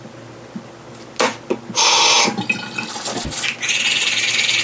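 Toothbrush scrubbing teeth with quick, even strokes from nearly four seconds on, after a sharp click about one and a half seconds in and a short burst of tap water around two seconds.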